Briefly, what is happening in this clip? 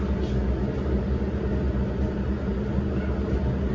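Air conditioner running with a steady low hum.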